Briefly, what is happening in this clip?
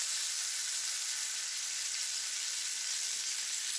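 Marinated chicken breasts sizzling steadily as they fry in oil in a shallow pan on a low flame.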